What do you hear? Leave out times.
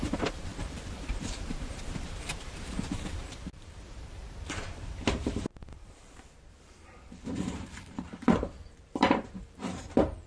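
Irregular knocks, taps and clicks of wooden mould parts being handled as a silicone mould is opened for demoulding.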